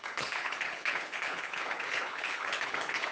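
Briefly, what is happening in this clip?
Audience applauding.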